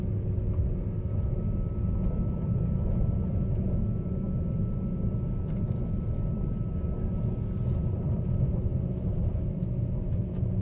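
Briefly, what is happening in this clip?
Cabin sound aboard a moving Class 197 diesel multiple unit: the underfloor MTU six-cylinder diesel engine running steadily under a constant rumble of wheels on rail.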